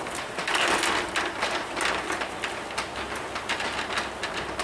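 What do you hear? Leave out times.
Corrugated steel roller shutter door being pulled down, its slats rattling in the guides.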